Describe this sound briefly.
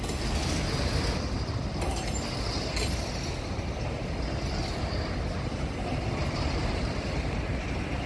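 Empty grain hopper cars rolling slowly along the track: a steady low rumble with a few sharp clanks.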